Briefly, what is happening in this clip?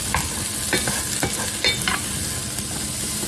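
Sliced champignon mushrooms and onion sizzling in a frying pan as a wooden spatula stirs them. The spatula knocks against the pan in about eight irregular sharp taps over a steady hiss.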